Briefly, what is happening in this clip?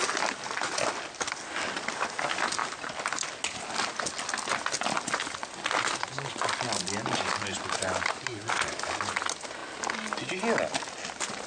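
Continuous irregular rustling and crackling clicks of a handheld camera being carried and handled on the move, close on its built-in microphone.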